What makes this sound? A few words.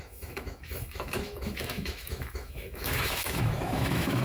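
footsteps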